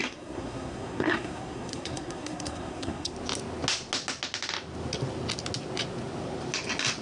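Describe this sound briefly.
Sharp metal clicks and small scrapes as a steel pick pries a retaining clip off the SDS-plus chuck of a Makita DHR202 cordless rotary hammer and its washers are lifted off. The clicks come singly.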